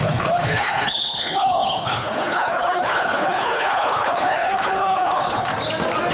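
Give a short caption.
Floorball play in an echoing sports hall: players shouting and calling to each other, with frequent sharp clacks of sticks hitting the plastic ball and the floor.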